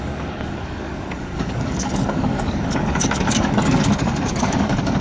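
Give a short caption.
Caterpillar 319D hydraulic excavator's diesel engine running steadily.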